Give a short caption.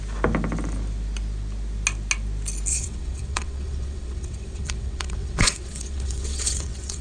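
Hands handling slime and small hard plastic toy balls in a glass bowl: scattered clicks and clinks of plastic against glass.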